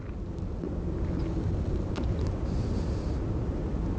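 A man draws on a cigar and blows out the smoke, very quietly, over a steady low rumble like distant traffic. There is one soft click about two seconds in and a brief soft hiss a little before three seconds.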